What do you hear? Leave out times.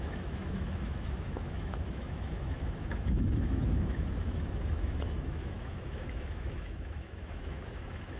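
Thunderstorm.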